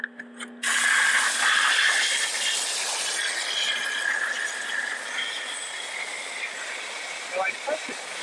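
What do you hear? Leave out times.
Steam cleaner's single-hole nozzle blasting a jet of steam.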